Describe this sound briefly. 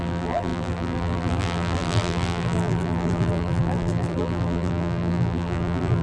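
Loud, steady hum of grocery-store refrigeration units, which the shopper takes to be the source of the noise, with a shopping cart rolling along the aisle. Two brief knocks stand out later on.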